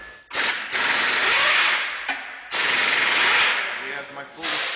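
Power tool rattling against a bus wheel hub in two bursts of over a second each and a short third burst near the end, with men's voices in between.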